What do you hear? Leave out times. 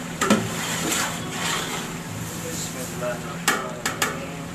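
Metal ladle stirring and scraping through spiced onion-tomato masala in a large steel cooking pot, with irregular clinks and knocks of the ladle against the pot's sides over a steady hiss.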